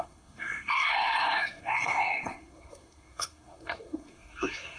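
A rooster crows once, a pitched call of about two seconds starting about a second in, with a fainter call near the end. Short clinks of a metal spoon against a ceramic bowl come through while vegetable batter is stirred.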